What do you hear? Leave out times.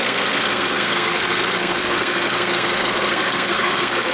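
2004 Honda Civic's 1.7-litre four-cylinder engine idling steadily, running again now that its crank/no-start fault has been fixed.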